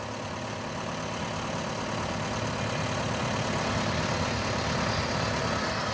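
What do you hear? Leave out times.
Jet engines of a Boeing 777 landing.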